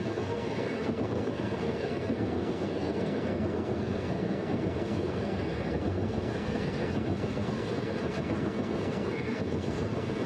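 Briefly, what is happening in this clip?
Freight train tank cars rolling past: a steady noise of steel wheels on rail, with frequent clicks of the wheels passing over rail joints.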